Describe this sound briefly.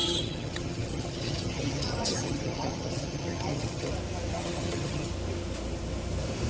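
Wright Gemini 2 double-decker bus running, heard from inside the lower deck.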